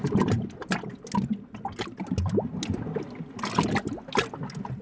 Sound effects > Natural elements and explosions
The sound reproduction of a boiling cauldron, created by recording waves hitting a cavity in the sea rocks. Recorded with a Zoom H1essential